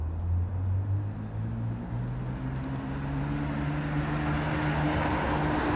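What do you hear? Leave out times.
A motor vehicle passing on a nearby road.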